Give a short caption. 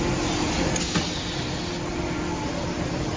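Factory machinery running: a steady mechanical hum over a hiss of shop noise.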